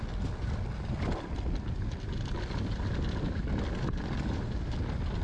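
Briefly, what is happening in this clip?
Wind rushing over the camera microphone during a fast mountain-bike descent, mixed with the rumble of tyres on dirt and dry leaves. Occasional knocks and rattles from the bike hitting bumps.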